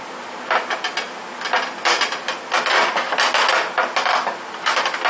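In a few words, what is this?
drill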